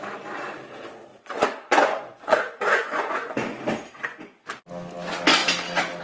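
Skateboard on a concrete floor: wheels rolling, then a string of sharp wooden clacks and knocks as the board's deck and tail hit the ground. A steady low tone sets in about four and a half seconds in.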